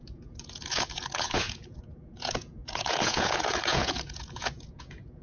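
Foil wrapper of a hockey card pack crinkling and tearing as it is ripped open by hand, in two bursts of rustling with sharp cracks of the foil.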